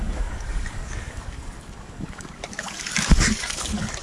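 Wind buffeting the microphone over shallow sea water lapping and splashing, with a sharp thump about three seconds in.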